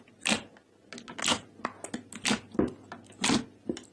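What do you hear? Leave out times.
Hands pressing and kneading glossy slime.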